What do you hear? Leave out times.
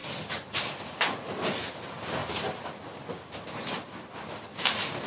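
Soft, irregular rustling and shuffling of people moving in line, with short scrapes and taps coming unevenly all through.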